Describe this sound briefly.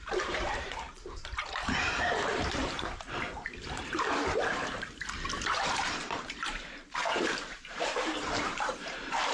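Shallow water sloshing and splashing in irregular bursts as a person crawls through a low, flooded mine tunnel.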